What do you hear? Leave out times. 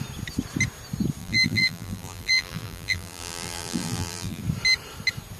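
A metal detector gives high, short beeps in quick trains that start and stop, signalling a small metal target in the hole. Under them is soft scraping and rustling of dry soil as the hole is probed with a hand tool.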